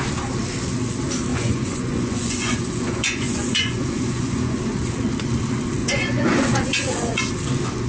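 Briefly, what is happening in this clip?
Bun kababs frying on a flat griddle with a steady sizzle. A metal spatula scrapes and clicks against the griddle a few times as the buns are pressed and turned.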